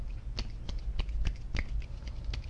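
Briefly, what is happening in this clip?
Hands and fingers moving close to a foam-covered microphone.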